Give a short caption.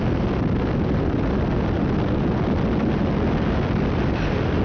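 Ariel Atom 4's turbocharged 2.0-litre Honda four-cylinder engine driving on a race track, heard onboard from the open cockpit under heavy wind rush.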